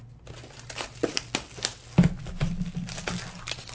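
Clear plastic shrink-wrap crinkling and tearing as it is pulled off a sealed trading-card box, in sharp crackles, with a knock about halfway through.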